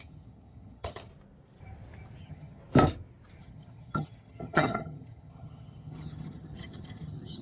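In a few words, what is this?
drill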